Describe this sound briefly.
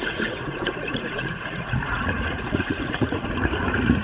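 Underwater recording of rushing water and streaming air bubbles around a scuba diver shooting up toward the surface in an uncontrolled ascent.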